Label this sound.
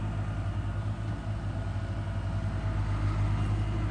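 skid steer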